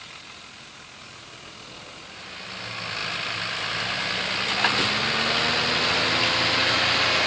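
Valtra T120 tractor's diesel engine working under load while pulling a seed drill. It is faint at first, then grows louder from about two and a half seconds in as the tractor draws near, with its engine note climbing slightly. A single sharp click sounds about four and a half seconds in.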